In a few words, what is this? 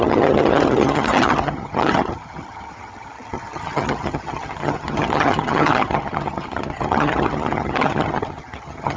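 car engine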